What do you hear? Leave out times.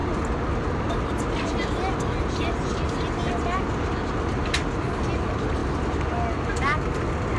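Steady low rumble of jet engines and rushing air inside an airliner cabin in flight, picked up by a phone's microphone.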